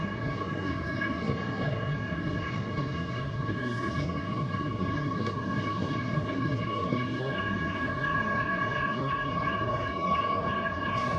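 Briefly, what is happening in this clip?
BNSF freight train rolling past.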